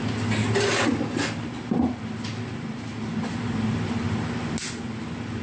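Rustling and a sharp click from wires and multimeter test leads being handled at a refrigerator's wiring, over a steady low hum. The click comes about one and a half seconds in, and there is a short hiss a few seconds later.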